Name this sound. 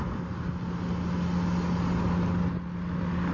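traffic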